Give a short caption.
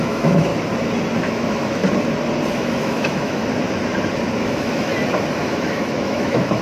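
JCB backhoe loader's diesel engine running steadily as the machine drives and manoeuvres.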